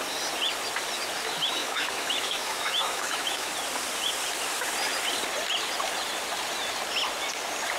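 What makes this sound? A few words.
birds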